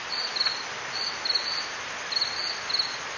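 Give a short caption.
Crickets chirping.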